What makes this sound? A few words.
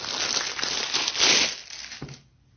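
plastic bag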